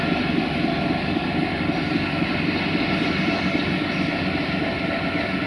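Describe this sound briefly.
LDH1250 diesel-hydraulic shunting locomotive's diesel engine running steadily as the locomotive moves.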